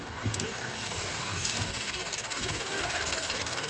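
Battery-powered motor of a Beyblade Speedstorm Motor Strike stadium spinning its centre disc: a steady mechanical whirring rattle that slowly grows louder.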